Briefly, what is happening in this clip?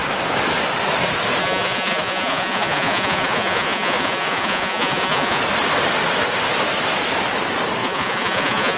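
Small sea waves breaking and washing up a sandy beach: a steady rush of surf with slight swells.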